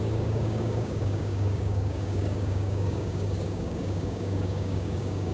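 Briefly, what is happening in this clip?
Arvor motor boat's MerCruiser diesel engine running steadily at cruising speed, a constant deep drone, with the wake rushing and churning behind the stern.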